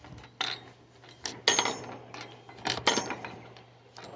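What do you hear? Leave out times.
Wooden gate with a welded-wire panel being pushed and handled.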